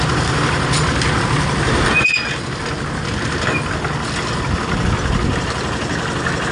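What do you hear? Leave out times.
Concrete mixer-and-lift machine's engine running steadily as it mixes and hoists concrete.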